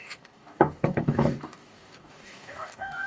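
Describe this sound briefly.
A metal spoon scrapes and knocks against a pan while a fish mixture is stirred.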